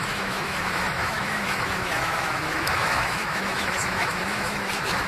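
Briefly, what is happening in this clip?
Steady rushing noise of strong wind on the microphone, with a woman's voice faintly underneath it.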